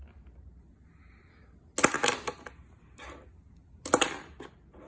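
Plastic Bakugan toy figures clicking and clattering as they are handled and set down on a game mat, in two short bursts of clicks about two seconds apart.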